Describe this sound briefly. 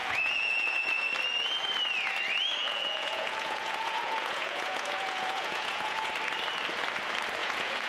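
Audience applauding steadily, with scattered voices and cheers.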